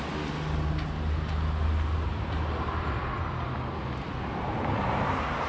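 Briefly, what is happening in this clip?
Street traffic noise: a steady low rumble of road traffic.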